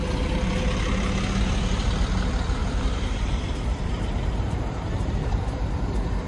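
Motor vehicle engine running with a steady low rumble and road noise.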